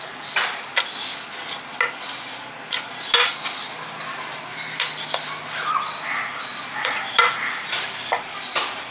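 Wooden rolling pin rolling out dough on a steel plate, clacking against the metal in about ten sharp, irregular knocks. The loudest knocks come about three and seven seconds in.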